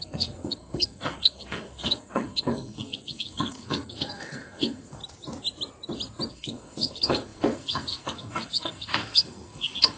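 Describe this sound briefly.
Chicks peeping continually with short high chirps, mixed with soft clucks from the mother hen and many small sharp taps as the birds peck at the ground.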